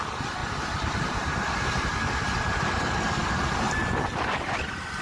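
Motorcycle running at road speed, a steady low rumble mixed with wind rushing past, heard from on the bike.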